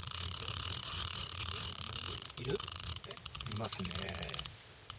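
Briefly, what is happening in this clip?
Small electric wakasagi (smelt) ice-fishing reel winding in line with a steady whir, reeling the rig up through the ice hole.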